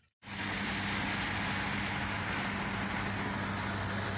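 Steady engine hum and road noise heard from inside a moving vehicle's cab at highway speed. It starts abruptly about half a second in.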